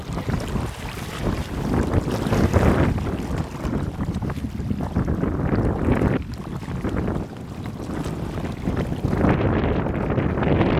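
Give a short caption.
Wind buffeting the camera microphone.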